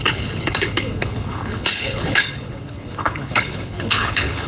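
Metal spoon and fork clinking against porcelain plates and bowls while eating: about eight sharp clinks at irregular intervals.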